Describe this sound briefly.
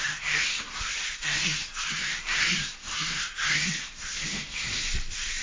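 A few light clicks.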